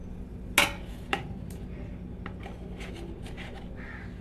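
Metal spoon clinking and scraping against a bowl as curd is spooned in: one sharp clink about a second in, another soon after, then lighter taps and a last clink near the end.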